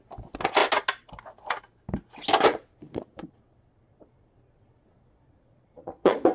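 Packaging being opened by hand: a run of short crinkling, tearing and rustling sounds from wrapper and cardboard as a sealed box of hockey cards is unwrapped, then a pause and one more short rustle near the end.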